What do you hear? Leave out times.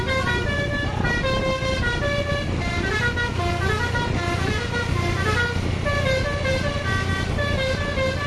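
Bus telolet Basuri multi-trumpet air horn playing a continuous tune of quick, stepping notes over the low, steady running of the bus's diesel engine.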